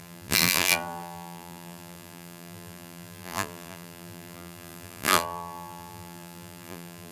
Sound effects > Other mechanisms, engines, machines
Glock17 Magazine
Insertion and removal of a Glock 17's magazine from its magazine well. GLOCK 17 MAGAZINE
Firearm, Pistol